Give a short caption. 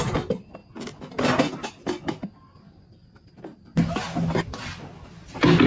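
Plastic spin mop bucket being handled and taken apart: a series of knocks and clatters from the plastic parts and steel spinner basket.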